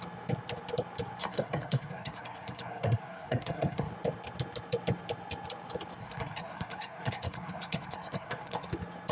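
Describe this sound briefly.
Typing on a Gateway laptop's built-in keyboard.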